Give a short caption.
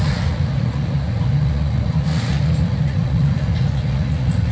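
Steady low rumble of a gas stove burner running under a lidded pan of mung bean stew simmering on the heat.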